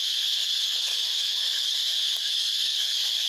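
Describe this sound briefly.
Insect chorus droning steadily at a high pitch, a shrill even hiss with no pulsing or breaks.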